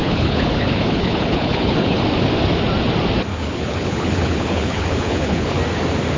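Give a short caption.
Fast, shallow river rushing over rocks: a steady, even wash of water noise.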